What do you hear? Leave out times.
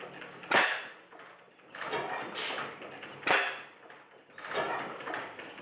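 Circa-1896 6 HP Springfield overhead-cam gas engine running: a constant clatter of clicking valve gear and linkage.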